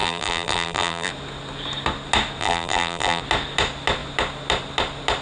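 Quick, evenly spaced hammer taps on metal, about four a second with a short pause about half a second in. The broken overdrive servo snap ring of a 4R70W transmission is being driven around in its groove.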